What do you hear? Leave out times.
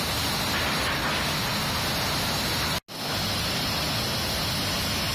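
Loud, steady din of sawmill machinery running, an even noise with a constant high hiss and no distinct strokes.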